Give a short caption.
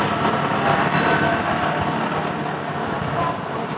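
Steady street traffic noise from a wet road.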